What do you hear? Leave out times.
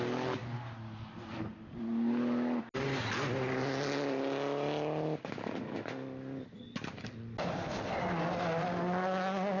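Rally cars driven at racing speed, one after another: the engine note climbs in quick steps through upshifts and falls back on the downshifts. The sound breaks off abruptly several times as one car's pass gives way to the next.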